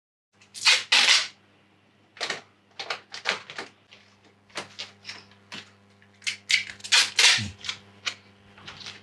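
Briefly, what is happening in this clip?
Plastic masking film and masking tape rustling and crinkling in short, irregular handlings as they are pressed and smoothed into place by hand.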